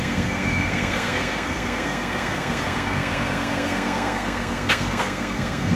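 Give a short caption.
Compact tractor's engine running steadily at road speed while the tractor drives along, with a gusty low rumble of wind on the microphone.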